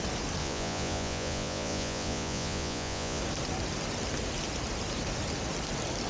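Waterfall and river water rushing steadily, an even, unbroken noise.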